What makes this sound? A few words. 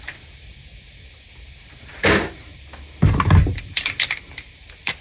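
handling noise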